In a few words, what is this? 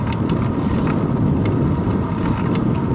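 bicycle road noise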